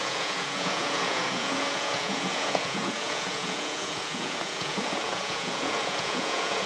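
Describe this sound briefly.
Countertop blender running continuously at speed, blending frozen bananas, frozen blueberries, spinach, almond butter and water into a smoothie.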